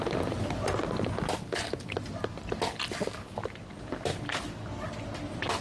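A machete striking a green jelly coconut, about five sharp knocks spaced roughly a second and a half apart.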